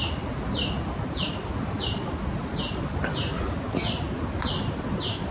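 A bird calling faintly: short, high, slightly falling chirps repeated at an even pace, about three every two seconds. A thin steady high whine comes in about a second in, and there is a single sharp click near the end.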